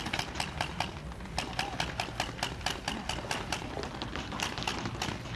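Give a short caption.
Paintball markers firing.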